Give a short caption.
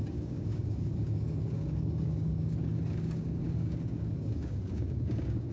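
Scania K410 coach's rear-mounted DC13 inline-six diesel, heard from inside the upper deck, running steadily at road speed with road noise; its pitch shifts slightly a few times.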